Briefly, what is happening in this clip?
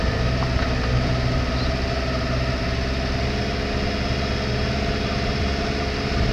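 Dacia Duster's 1.5 dCi four-cylinder turbodiesel running steadily at low speed while the car crawls along a rough dirt track.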